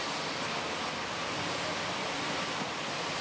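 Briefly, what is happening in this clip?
Omega automatic case packer and the folder-gluer line feeding it, running: a loud, steady machinery noise with a few sharp clicks as cartons are packed into corrugated cases.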